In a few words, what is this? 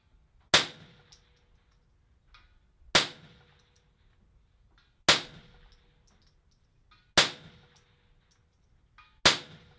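rifle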